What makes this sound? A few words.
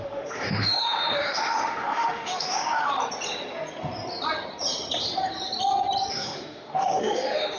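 basketball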